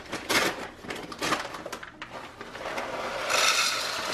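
Paper pouch of dry stuffing mix crinkling and crackling as it is torn open, then the dry stuffing crumbs pouring into a mixing bowl with a steady rushing hiss starting about three and a half seconds in.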